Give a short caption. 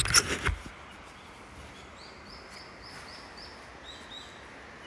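Handling noise: a few sharp clicks.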